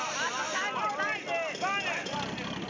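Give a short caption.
Portable fire pump engine running steadily.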